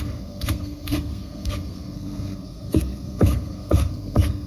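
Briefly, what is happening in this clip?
Chinese cleaver cutting cooked sausage on a round wooden chopping block.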